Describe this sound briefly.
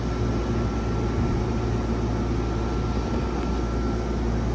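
Steady running hum of a Hankyu electric train.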